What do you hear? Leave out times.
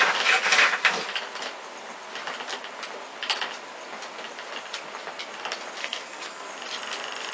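A cat moving about on a towel and a wooden floor: irregular light taps, scratches and clicks.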